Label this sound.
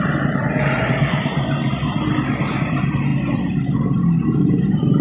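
excavator engine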